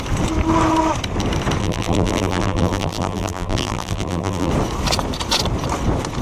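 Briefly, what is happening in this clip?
Mountain bike clattering down a rocky trail: a constant rush of wind and tyre noise with knocks and rattles from the bike over the stones.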